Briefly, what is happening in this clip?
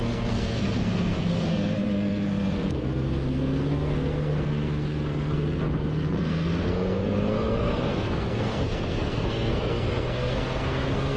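Superbike engine running at steady cruising speed under heavy wind rush.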